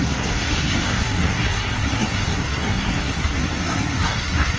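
Heritage passenger train carriages rolling away along the track, a steady low rumble from the wheels on the rails.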